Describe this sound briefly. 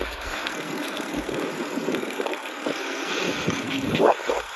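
Bicycle rolling over pavement: steady tyre and road noise with scattered small clicks and rattles, and short gusts of wind on the microphone.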